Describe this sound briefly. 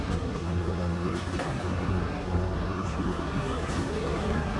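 Tram running along street track, heard from inside the car: a steady low rumble of wheels on the rails, with scattered light clicks.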